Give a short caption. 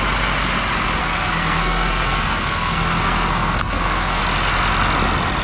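A motor engine running steadily at idle.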